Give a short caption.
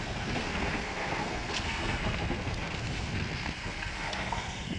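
Wind rushing over an action camera's microphone on a mountain bike riding fast down dirt singletrack, mixed with tyre and bike noise from the trail.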